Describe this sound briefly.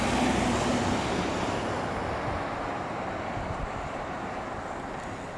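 Road traffic: cars driving past, tyre noise with the hum of engines coming and going as vehicles pass.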